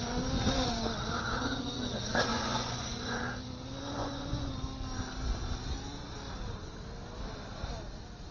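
MJX Bugs 2W quadcopter's brushless motors and propellers buzzing in flight. The pitch wavers slightly as the throttle changes, and the buzz fades as the drone flies away.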